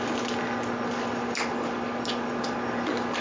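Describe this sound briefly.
A person chewing red grapes: a few scattered wet clicks and squishes from the mouth, over a steady low hum.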